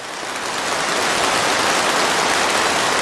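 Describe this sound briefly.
Large audience applauding.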